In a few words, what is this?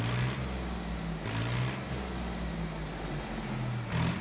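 diesel engine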